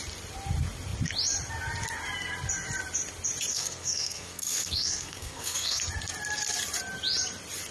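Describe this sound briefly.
Birds calling.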